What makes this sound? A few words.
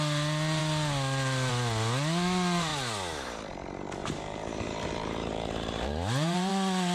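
chainsaw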